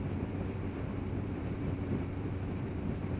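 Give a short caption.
Motorcycle engine running at a steady cruise under heavy wind rush on the bike-mounted microphone.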